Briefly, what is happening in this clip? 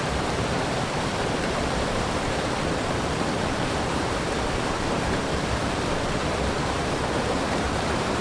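Rushing water.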